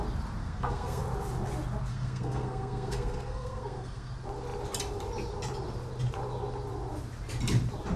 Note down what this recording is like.
WLD, Maybury State Park chicken coop